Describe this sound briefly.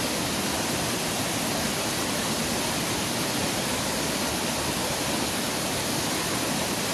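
Rushing whitewater of a rocky mountain stream pouring over boulders in rapids, a steady, unbroken rush of water.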